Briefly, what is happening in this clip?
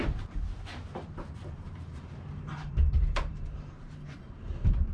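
Knocks and thuds of a heavy wooden ridge beam being handled, lifted and shifted against the wall framing, with footsteps on the plywood subfloor. A few heavier thumps stand out.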